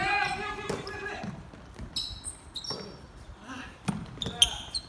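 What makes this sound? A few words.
basketball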